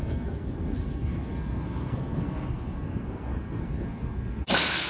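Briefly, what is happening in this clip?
Freight train of covered hopper cars rolling past at close range: a steady low rumble of steel wheels on rail, with scattered clicks and clacks as the wheels pass over the track.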